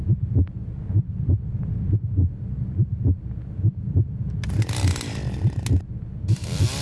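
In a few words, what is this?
chainsaw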